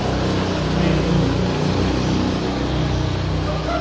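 A steady low hum, like a motor or engine running.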